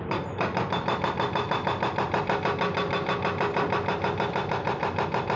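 Excavator-mounted hydraulic rock breaker hammering rock in a steady rapid rhythm, about eight blows a second, over the steady running of diesel engines.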